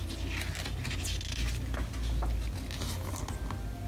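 A page of a picture book being turned by hand: faint paper rustling and crinkling with a few small clicks of handling.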